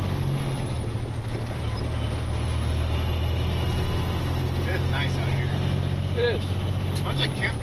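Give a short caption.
Heavy wrecker truck's diesel engine pulling up a steep, winding grade, heard from inside the cab.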